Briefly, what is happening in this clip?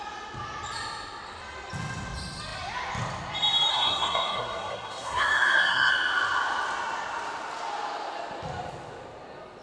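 Youth volleyball play in a large sports hall: the ball is struck and bounces on the court with dull thumps. Players' voices call and shout, and the hall makes them ring.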